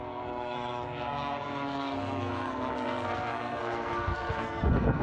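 Engine drone of large-scale radio-controlled warbird model airplanes flying overhead, a steady pitched buzz that drops slightly in pitch midway as a plane passes. Near the end, wind rumbles loudly on the microphone over it.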